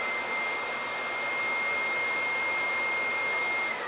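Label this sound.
leaf blower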